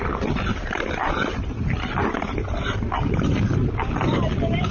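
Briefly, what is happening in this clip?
Ice skates striding over clear black lake ice.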